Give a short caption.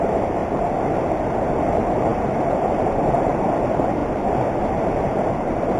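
Steady rushing of a creek flowing past, an even noise with no breaks.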